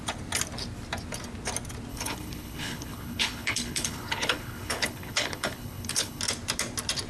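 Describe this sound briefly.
Irregular metallic clicks and clinks from a 10 mm wrench and socket working the nuts on the steel mounting plates of a scooter trunk base as the bolts are tightened.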